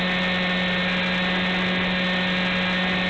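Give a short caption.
Model airplane's motor and propeller running steadily at high throttle, a loud droning buzz with a strong steady pitch.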